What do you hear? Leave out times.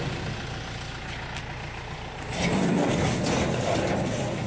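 Kubota M7040 tractor's diesel engine idling steadily.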